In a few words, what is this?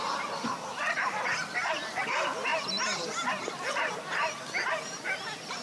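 dog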